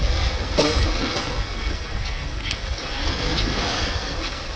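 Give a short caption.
Water sloshing and splashing as an elephant swims and dips its head under the river surface.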